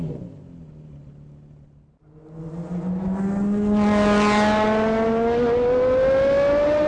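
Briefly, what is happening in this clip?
Porsche Carrera GT's 5.7-litre V10 on straight pipes, running and climbing in pitch.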